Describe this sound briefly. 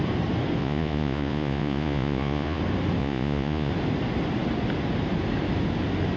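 Steady low rumbling noise that stays even throughout, with no distinct events.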